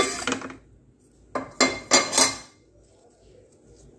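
Dishes clinking and clattering as a dinner plate and a steel container are handled. A short cluster of clinks comes at the start, and a longer one with several ringing strikes follows about one and a half seconds in.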